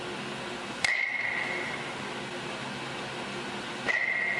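Baseball bat hitting a ball off a batting tee twice, about a second in and again near the end, each sharp crack followed by a ringing tone of about a second. A steady hum runs underneath.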